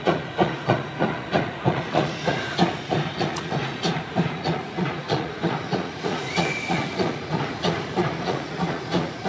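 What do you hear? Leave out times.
Steam locomotive working past.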